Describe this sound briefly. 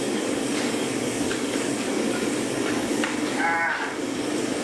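Hand hammer striking red-hot steel on an anvil.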